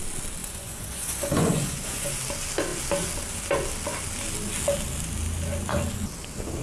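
Chopped onion, garlic, ginger, green chilli and curry leaves sizzling in hot oil in a pan, sautéing for a potato masala, with a spatula stirring and scraping against the pan about seven times.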